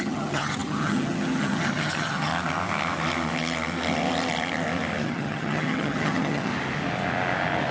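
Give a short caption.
Motocross bikes racing past on a dirt track, several engines overlapping, each revving up and dropping back again and again as the riders accelerate, shift and brake for the turns.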